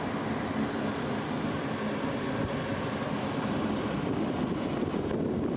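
Homemade waste-oil burner flame swirling in a cyclone vortex, burning with a steady rushing noise that stays even throughout.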